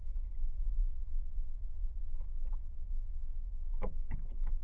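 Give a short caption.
Steady wind rumble on the microphone of a kayak-mounted action camera.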